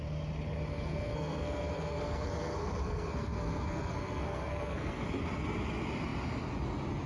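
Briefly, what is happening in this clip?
City transit bus driving past close by.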